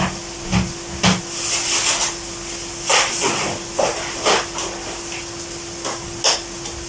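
Scattered knocks and clatter of kitchen objects being handled and put away out of view, the sharpest about three seconds in and near the end, over a steady low hum.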